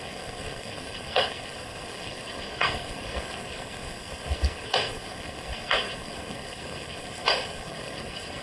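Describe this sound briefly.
Computer mouse button clicking.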